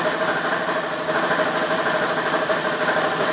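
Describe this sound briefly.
Industrial plastics-processing machinery running steadily: a constant mechanical hum with a strong steady tone and no pauses or impacts.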